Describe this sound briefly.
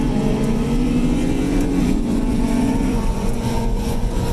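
Lexus RC F's 5.0-litre V8 heard from inside the cabin at track speed, its pitch falling and climbing with speed.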